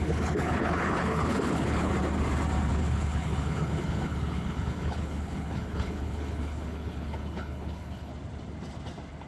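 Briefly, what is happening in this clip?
High Speed Train (InterCity 125) pulling out: its Mark 3 coaches roll past with a steady run of wheel clicks over the rail joints, over the low drone of the Class 43 diesel power cars.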